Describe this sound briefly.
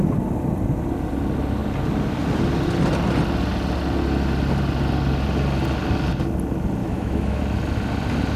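Cat 330F hydraulic excavator's diesel engine running steadily under load while digging and swinging, its sound swelling and easing with the work.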